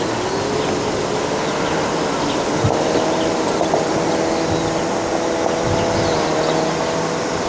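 Distant fighter jet engines idling on the apron: a steady hum that wavers slightly in pitch, with a few faint knocks about two and a half and three and a half seconds in.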